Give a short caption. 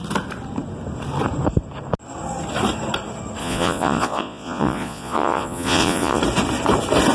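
Clear plastic shrink-wrap being torn and crinkled off a cardboard tool-set box, with rustling and sharp handling clicks.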